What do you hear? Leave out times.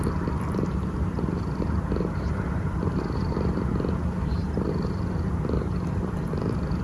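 A domestic cat purring steadily and low.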